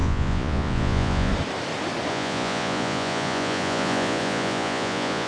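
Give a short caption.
Rough sea surf washing in with high, strong waves, a steady rush of noise.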